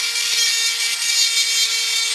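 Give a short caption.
Flex-shaft die grinder running with a steady high whine while its small burr cuts an oil groove into the cast-iron ways of a metal planer, a hissing grinding noise over the whine.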